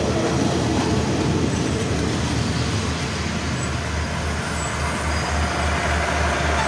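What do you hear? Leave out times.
Diesel-hauled passenger train of QSY locomotive 5219 rolling past close by, its carriages making a steady loud rumble and clatter of wheels on the rails.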